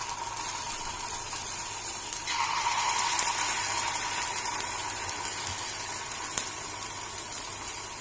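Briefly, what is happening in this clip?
A brief click.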